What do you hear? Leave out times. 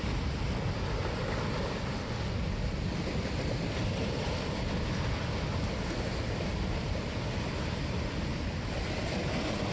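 Steady rush of water pouring through a dam spillway.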